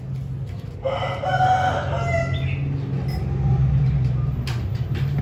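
A rooster crows once, about a second in: a single drawn-out call lasting about a second and a half, over a steady low hum.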